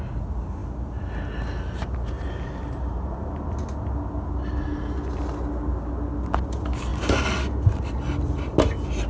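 A low steady hum with faint handling noises: a few light clicks, a brief rustle, and one sharp knock near the end.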